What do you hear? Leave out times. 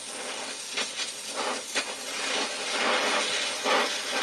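Oxy-acetylene torch flame hissing steadily while a copper refrigerant line joint is brazed.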